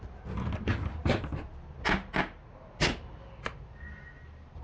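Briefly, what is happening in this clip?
Handling noise as a pair of steel pliers is picked up and brought to a small motor: an uneven run of sharp clicks and knocks.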